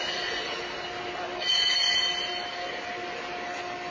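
A steady electrical-sounding hum in a large, echoing hall, with a brief high-pitched metallic squeal or scrape about two seconds in.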